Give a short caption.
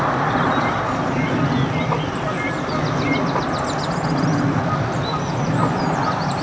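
Outdoor lakeside ambience.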